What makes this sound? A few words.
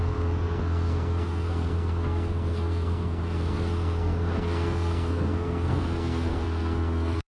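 outboard motor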